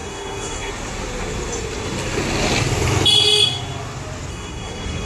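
A vehicle horn toots once, briefly, about three seconds in, over the low rumble of passing road traffic.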